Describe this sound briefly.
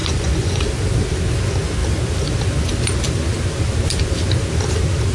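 Small, sharp clicks of a DPX HEST folding knife's parts being handled and seated together by hand during reassembly, the blade, washers and handle scale pressed into place.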